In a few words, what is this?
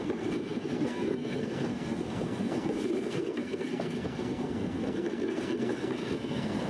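train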